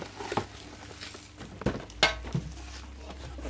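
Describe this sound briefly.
Cardboard box flaps and plastic bubble wrap rustling and crinkling as a boxed canister filter is unpacked by hand, with several sharp knocks and thumps from the cardboard and the filter body.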